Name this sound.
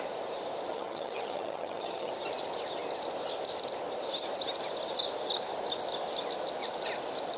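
birds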